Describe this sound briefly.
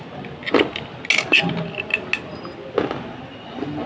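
A steel blade scraping a slate pencil, in quick rasping strokes that come in about five clusters with short pauses between.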